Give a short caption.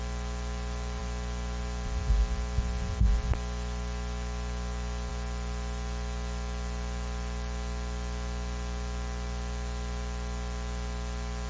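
Steady electrical mains hum with a stack of even overtones.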